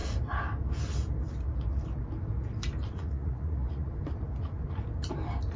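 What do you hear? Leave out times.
Fingers mixing rice with pork gravy on a plate, making scattered short wet clicks and squishes.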